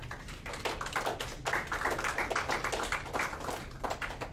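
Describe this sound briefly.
A small group of people clapping.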